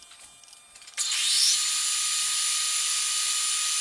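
Metal-turning lathe switched on about a second in: the spindle and large three-jaw chuck spin up with a rising whine, then run steadily with an even, high whine over a loud mechanical hiss.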